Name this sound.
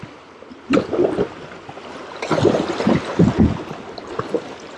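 kayak paddle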